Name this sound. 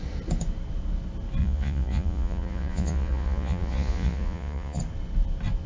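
computer mouse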